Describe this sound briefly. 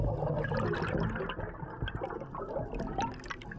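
A scuba diver's own regulator breathing underwater.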